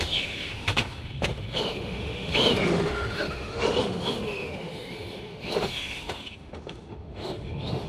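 Brushless RC buggy driving in short bursts: the motor's whine rises and falls several times, mixed with sharp clicks and clatter from the chassis and tyres.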